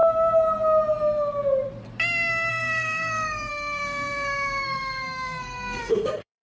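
Tabby-and-white cat giving two long, drawn-out meows, each sliding slowly down in pitch. The first is already under way and ends a little over one and a half seconds in; the second starts just under two and a half seconds in and lasts about four seconds.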